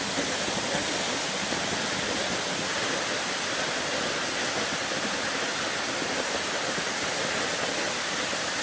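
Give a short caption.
Steady rushing roar of a waterfall's falling water.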